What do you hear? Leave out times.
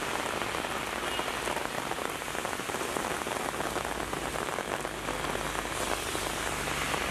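Heavy downpour falling on a wet, puddled city street: a steady, dense patter of raindrops on the asphalt.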